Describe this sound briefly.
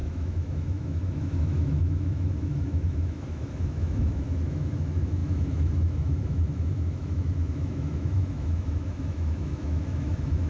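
Steady rumble of a car's engine and tyres heard from inside the cabin while driving along a highway.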